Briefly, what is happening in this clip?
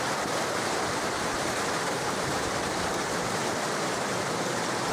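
Steady rush of running water from Gunnerside Beck, a fast moorland stream.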